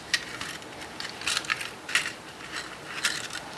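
Irregular small clicks and crinkles, about eight in all, from hands threading beads onto coloured craft wire and handling the thin metal sheet that the wire is woven through.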